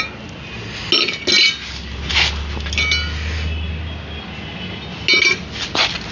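Small metal vessels and lids clinking and knocking together as they are handled: about half a dozen sharp clinks, some with a short ringing tone.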